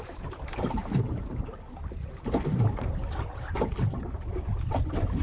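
Water slapping and sloshing against the hull of a small outrigger boat, with wind buffeting the microphone and a few irregular knocks.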